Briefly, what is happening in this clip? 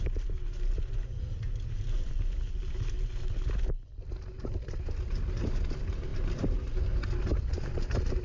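Single-speed mountain bike descending a dirt single-track trail: tyres running over dirt and roots, with the bike rattling and clattering constantly, over a steady low rumble of wind on the microphone.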